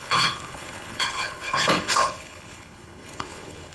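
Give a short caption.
Metal slotted spatula scraping against a cast iron crepe pan as it is slid under a rolled cheese crepe.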